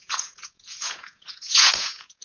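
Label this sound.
footsteps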